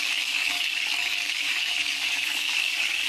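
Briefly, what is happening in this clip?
Whole frogs frying in hot oil in a wok: a steady, dense sizzle and crackle.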